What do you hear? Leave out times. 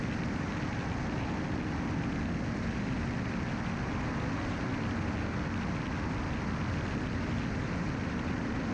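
Steady in-flight drone of a light aircraft's engine and propeller, heard from a camera mounted on its wing, with a dense rush of noise over it.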